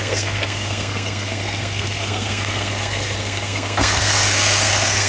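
Koi pond drum filter with water running steadily through it over a low, even hum. About three and a half seconds in, a louder hiss starts suddenly as the drum's cleaning cycle kicks in, its spray flushing the caught debris straight to waste.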